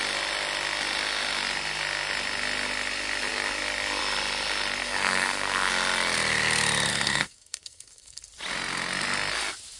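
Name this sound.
reciprocating saw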